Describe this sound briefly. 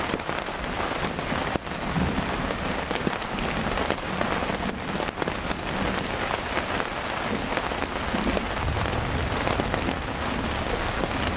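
Steady rain falling.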